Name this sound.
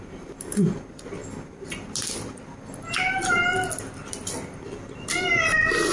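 cat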